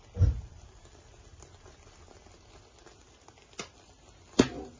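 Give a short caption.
A perforated metal skimmer spreading cooked rice in a steel pot.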